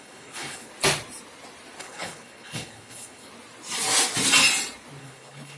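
Aluminium almirah drawers pushed shut, a sharp knock about half a second in and a few lighter clicks after it, then a longer scraping rattle about three and a half seconds in.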